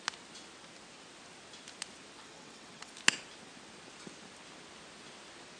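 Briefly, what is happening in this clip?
Small twig fire in a camp wood stove crackling: a few sharp pops spread out over a faint steady hiss.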